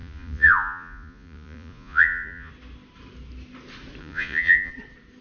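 Three loud, separate whistles. First comes a quick falling sweep, then a quick rise into a short held note, then a couple of fast rising notes that settle into a held note.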